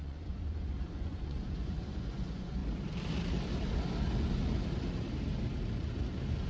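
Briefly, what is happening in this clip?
Automatic car wash jets spraying water hard against a car's windshield and body, heard from inside the car as a loud, steady rushing spatter.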